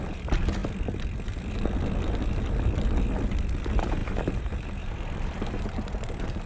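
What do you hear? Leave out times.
Mountain bike riding fast down a dirt singletrack: steady tyre noise and drivetrain rattle, with wind rumbling on the microphone and scattered knocks as the bike hits bumps.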